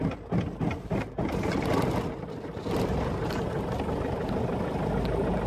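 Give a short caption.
Light aircraft piston engine being cranked by its starter.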